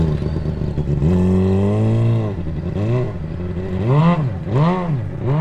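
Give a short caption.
Sport motorcycle engine running loudly as it pulls away.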